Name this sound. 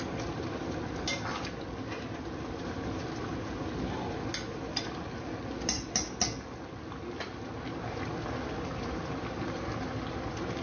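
stirring pot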